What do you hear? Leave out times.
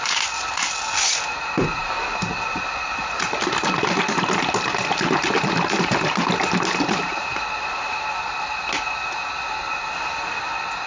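A few knocks and clicks of a fork and plate as steak is slid onto a salad plate.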